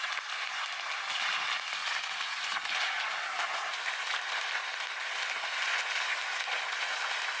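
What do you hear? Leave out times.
Chicken thighs deep-frying in a pan of hot oil.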